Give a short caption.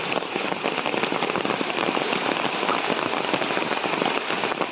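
Heavy rain pouring steadily onto standing floodwater and foliage, a dense even hiss.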